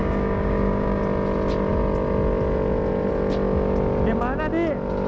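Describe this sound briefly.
A Yamaha RX-King's two-stroke single-cylinder engine under way.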